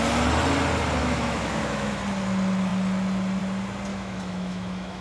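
Diesel engine of a Mack LEU garbage truck with a McNeilus rear-loader body pulling away, a steady engine note over road noise. The engine note steps down about two seconds in and eases off a little toward the end as the truck moves off.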